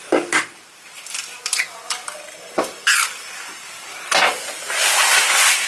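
An egg cracked against the rim of a stainless steel mixing bowl: two sharp taps close together, then faint small clicks of handling. About four seconds in there is another sharp knock and a short soft rustle.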